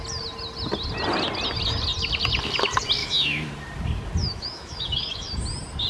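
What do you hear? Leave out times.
Wild songbirds singing: many short, high chirping notes in quick runs.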